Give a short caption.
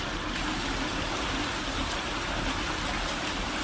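Steady trickle and rush of running water.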